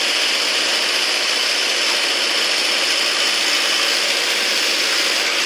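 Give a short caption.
JCB 3DX backhoe loader's diesel engine running steadily under load as the backhoe digs a trench.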